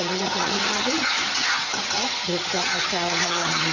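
Thick masala sizzling as it fries in a steel kadai, with a metal spatula scraping and clicking against the pan as it is stirred. A held, pitched voice-like sound runs faintly underneath.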